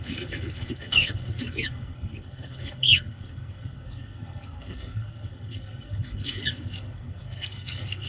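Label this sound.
falcon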